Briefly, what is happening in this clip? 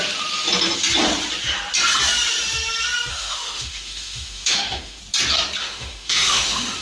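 Water poured into a hot kadhai of fried masala, drumsticks and potatoes hisses and sizzles loudly, the hiss slowly dying away.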